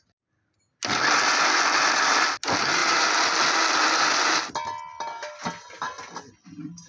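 Electric mixer grinder grinding peanuts, onion, tomato and tamarind water into a wet masala paste. The motor starts about half a second in and runs for under four seconds, with a split-second break partway through. It is then switched off and spins down, its whine fading over a second or two.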